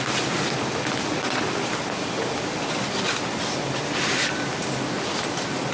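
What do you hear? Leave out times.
Paper being handled and glued on a craft table: soft rustling and scraping in bursts.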